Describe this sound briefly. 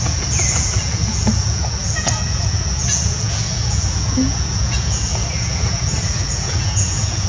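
Steady high-pitched insect chorus.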